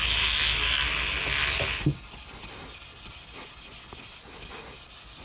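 Scrubbing on the bare metal of a motorcycle subframe, a steady rubbing hiss for about two seconds that stops with a short click, after which it is very quiet.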